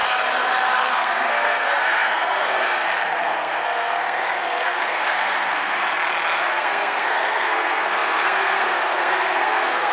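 A pack of compact stock cars racing on an oval, several engines running hard at once. Their pitches overlap in a steady, unbroken sound that rises and falls a little as the cars pass.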